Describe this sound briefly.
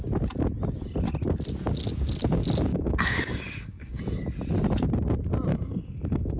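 Wind buffeting the microphone with a steady rough rumble.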